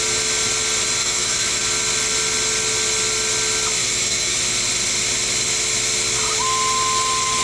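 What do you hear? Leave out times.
Sherline mill running with a steady high motor whine while a small end mill works a brass bar.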